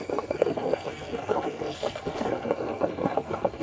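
Water boiling in a large aluminium pot as the steam from it cooks banana-leaf parcels of biryani in a smaller pot set inside: a dense, irregular bubbling. It breaks off suddenly near the end.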